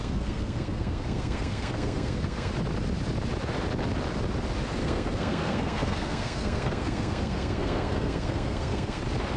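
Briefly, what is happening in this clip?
Heavy wind buffeting the microphone of a camera mounted on a speeding boat's hull, mixed with water rushing and spraying off the hull, steady and loud throughout.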